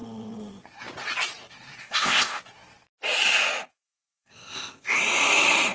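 An angry cat growling low for about a second and a half, then hissing in several short, harsh bursts.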